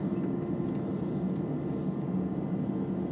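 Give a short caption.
Steady cabin drone of an Airbus A320-232 taxiing, its IAE V2500 engines running at low taxi power, heard from inside the cabin, with a constant low hum and a faint high whine.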